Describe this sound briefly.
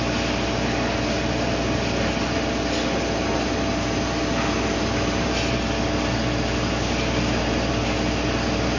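Metal lathe turning a steel shaft end down to a cone point with an insert cutting tool: a steady machine hum with constant tones and a few faint ticks.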